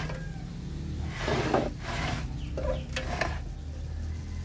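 A metal-cased servo voltage regulator being handled and turned round on a wooden workbench: a rustling scrape about one and a half seconds in, then a couple of quick knocks around three seconds, over a low steady hum.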